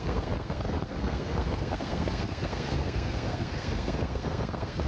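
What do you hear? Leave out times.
Wind buffeting the microphone at the open window of a moving passenger train, over the steady running noise of the train.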